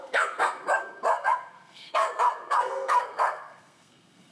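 Small dog barking in two quick runs of about five barks each, stopping about three and a half seconds in.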